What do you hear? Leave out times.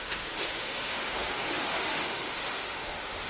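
Rough water and breaking surf, with wind rushing over the microphone.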